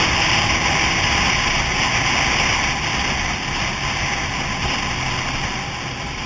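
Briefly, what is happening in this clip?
Motorcycle riding at steady cruising speed, heard from the rider's helmet: a loud, even rush of wind over the microphone with the engine's steady drone underneath.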